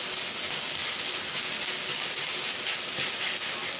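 Fried rice with egg, pork belly and chopped leek sizzling steadily in a hot non-stick frying pan, stirred and pressed with a silicone spatula, its strokes faint scrapes through the hiss.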